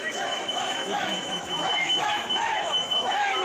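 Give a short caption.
A crowd of rioters chanting and shouting 'hang Mike Pence', with a door security alarm sounding behind them as a thin, high-pitched steady tone.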